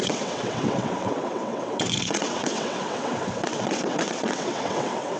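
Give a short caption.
Blackboxx 'Schnelle Welle' category F2 fireworks battery firing.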